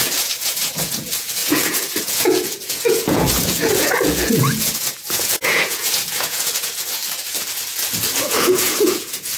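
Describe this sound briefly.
Kittens playing.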